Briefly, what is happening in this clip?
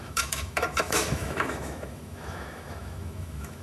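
Light metal clicks and knocks as an aluminium bench-grinder tool rest is set in position and its cap screws are worked with a T-handle hex key.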